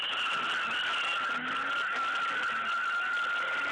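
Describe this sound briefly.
Car skidding, its tyres squealing in a steady high screech throughout, with the engine revving underneath.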